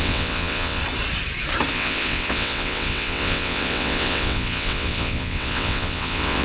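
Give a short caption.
Wind buffeting the camera microphone and a mountain bike's knobby tyres rolling over packed dirt during a fast descent: a loud, steady rumble and rush with a few brief dips.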